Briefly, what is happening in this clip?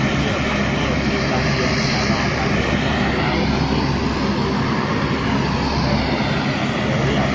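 Aircraft engines running steadily: a loud, even drone with a low hum beneath it.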